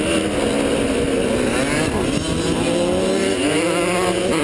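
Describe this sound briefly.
Dirt bike engine heard up close from the rider's own bike, running continuously with its pitch rising and falling as the throttle is worked, with a few quick revs in the later part.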